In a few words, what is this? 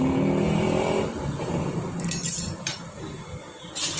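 engine, hand tools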